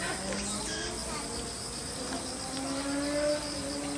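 Insects chirring steadily and faintly in the surrounding forest.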